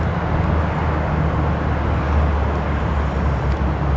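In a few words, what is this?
diesel locomotive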